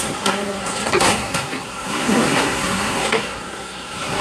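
Injection moulding machine cycling with a 6-cavity PET jar preform mold open: a steady machine hum with a run of sharp clunks and clicks, the loudest about a second in and another sharp knock near the end.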